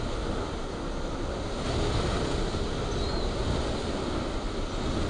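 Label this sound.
lava fountain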